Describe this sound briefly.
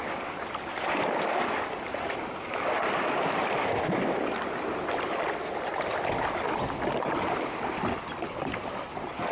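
Sea water splashing and lapping around a fishing kayak in irregular swishes, with small waves and wind buffeting the microphone.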